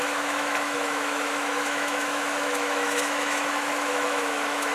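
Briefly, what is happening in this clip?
A Jeep held in first gear with its tires spinning in mud, making a steady mechanical whine with a hiss and scattered ticks. An onlooker thinks the whine may mean it is a little low on transmission oil.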